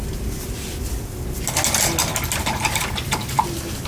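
A pastel stick scratching across paper in rapid back-and-forth strokes, starting a little under two seconds in and stopping near the end, over a low steady room hum.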